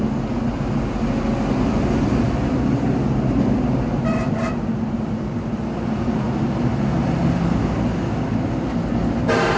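Steady background traffic rumble with a vehicle horn tooting briefly about halfway through and again, longer and louder, near the end.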